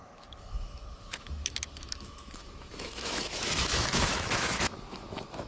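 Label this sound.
plastic bag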